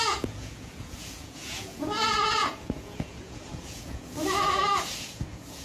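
Goat bleating three times, about two seconds apart, each bleat about half a second long with a quavering pitch.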